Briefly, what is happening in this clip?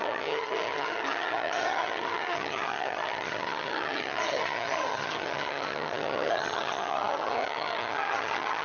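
Basketball game in play: a ball bouncing on the hardwood court under a continuous din of many overlapping crowd voices.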